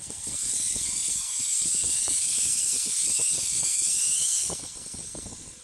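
HQ852 RC toy helicopter's small electric motors whining as its rotors spin on the floor. The pitch rises and falls several times, and the whine cuts off about three-quarters of the way through. A low rumbling thump runs underneath throughout.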